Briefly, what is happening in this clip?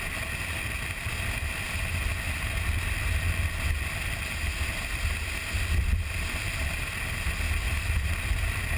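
Toyota Tacoma pickup driving along a sandy dirt trail: a steady low rumble of wind on the microphone, mixed with the noise of the truck's engine and tyres.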